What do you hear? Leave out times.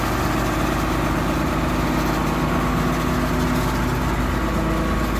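Truck engine running steadily.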